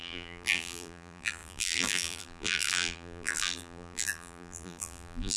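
Desk handling sounds: a dozen or so short, irregular scratchy rustles and taps, loudest about one and a half to three seconds in.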